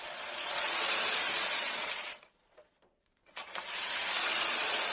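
Carriage of a domestic punchcard knitting machine pushed across the needle bed to knit a patterned row: two passes, each a steady mechanical rush with a high hiss lasting about two and a half seconds, with a pause of about a second between them.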